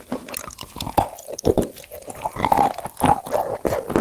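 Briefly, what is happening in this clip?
Close-up crunching and chewing of a block of chalk coated in edible clay paste.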